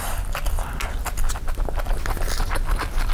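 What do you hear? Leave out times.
Close-miked eating sounds: steady wet chewing with crisp crackling crunches, louder in a few clusters.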